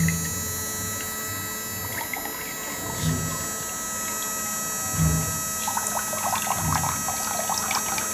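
Small battery-powered mini DC water pump running with a steady hum while its thin stream of water pours into a small steel bucket and then splashes into a shallow tray of water. There are a few soft bumps as the bucket is handled.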